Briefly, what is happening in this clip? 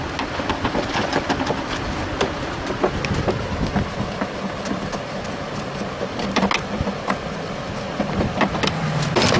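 Screwdriver prying at the plastic back cover of a CRT television.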